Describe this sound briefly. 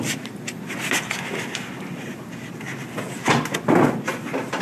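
Foam transport pads being pushed and fitted into the transport slot of a Tecan Spark 10M plate reader: about half a dozen short knocks and clunks against the instrument's housing.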